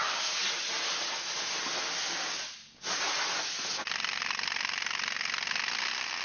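Pneumatic air-tool noise: a loud hiss, a brief break about two and a half seconds in, then an air impact wrench hammering on Loctited ring gear bolts of a differential carrier. It stops near the end and spins down.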